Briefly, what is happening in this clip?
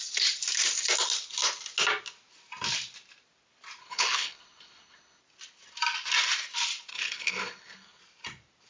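Bench-top handling noises: scattered light clicks and scrapes.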